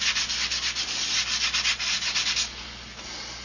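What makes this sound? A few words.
scrubbing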